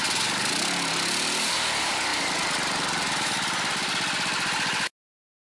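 Small petrol engine running loudly, its pitch briefly rising and falling about a second in, then cutting off suddenly after about five seconds.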